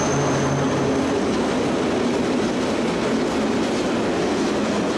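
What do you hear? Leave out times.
A Vossloh G1700BB diesel locomotive hauling a heavy coal train.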